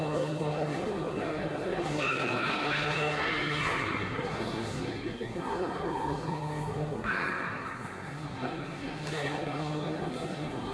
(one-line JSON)
{"title": "Church at Kotor, Czarnogóra - (220) BI Tourists inside church", "date": "2017-07-16 15:18:00", "description": "Binaural recording of tourist visiting church.\nSony PCM-D100, Soundman OKM", "latitude": "42.43", "longitude": "18.77", "altitude": "9", "timezone": "Europe/Podgorica"}